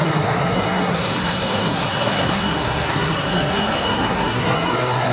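Transit bus engines running in an enclosed garage, a steady low hum under loud noise. About a second in, a hiss with a thin high whistle starts, then cuts off sharply about three and a half seconds later.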